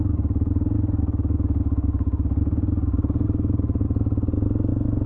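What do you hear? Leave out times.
Honda CB500X's parallel-twin engine running at a steady, low pace on a rough dirt trail, with short knocks and rattles from the bike jolting over bumps.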